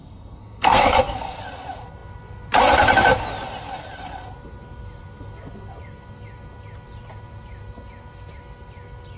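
Starter cranking a 1999 Toyota Land Cruiser 100's V8 in two brief bursts, about half a second in and again about two and a half seconds in, each about half a second long, and the engine does not catch. This is a crank-no-start, cranked with the fuel line off at the filter to test whether the fuel pump is delivering.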